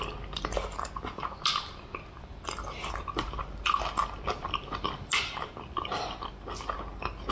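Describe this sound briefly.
Close-miked chewing of stewed goat head meat, eaten with the fingers: wet mouth noises with many sharp smacks and clicks.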